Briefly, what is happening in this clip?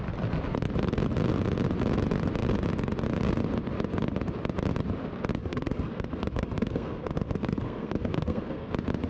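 Aerial fireworks display: shells bursting in a dense, unbroken barrage, many bangs close together.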